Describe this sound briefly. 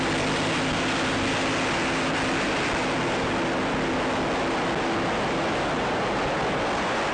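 Loud, steady rushing noise of a river in flood.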